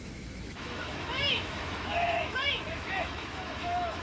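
Short shouted voices over a steady rushing noise that comes in about a second in.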